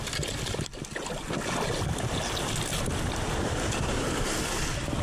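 Wind buffeting the microphone over small waves washing on the beach, with a few brief clicks.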